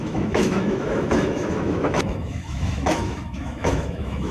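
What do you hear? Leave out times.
Loaded freight wagons rolling past close by behind a WAG12B electric locomotive: a steady rumble of wheels on rail, with repeated sharp knocks and clanks at uneven spacing as the wheels cross rail joints.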